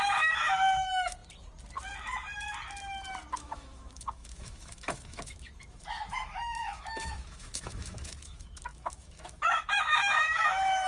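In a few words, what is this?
rooster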